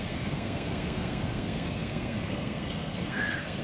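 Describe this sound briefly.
Steady sea surf with wind, a continuous rushing noise.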